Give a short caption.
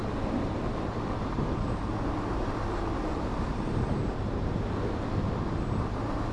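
Yamaha Fazer 250 motorcycle's single-cylinder engine running steadily at highway cruising speed, heard from the rider's seat under a steady rush of wind and road noise.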